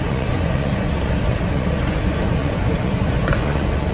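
Steady low rumble of a car running while parked, heard inside the cabin, with a single faint click about three and a half seconds in.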